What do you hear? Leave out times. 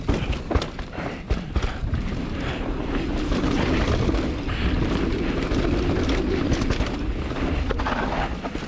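Mountain bike riding fast down a rough, rocky trail: tyres rumbling over dirt and rocks, the bike rattling, and wind buffeting the microphone.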